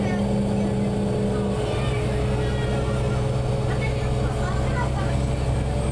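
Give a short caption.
Karosa B961 articulated city bus heard from inside the passenger cabin while driving: a steady diesel engine and drivetrain drone, its note stepping down or up a few times as the speed changes.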